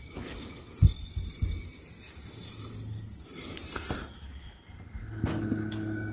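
Low handling knocks as a spinning toy gyroscope is taken off its wire hook. About five seconds in, a steady hum of several held tones sets in as the gyroscope's spinning rotor is stood on its pedestal.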